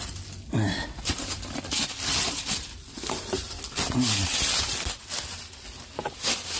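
Footsteps crunching and rustling through dry fallen leaves, dead weeds and gravel ballast, in irregular steps.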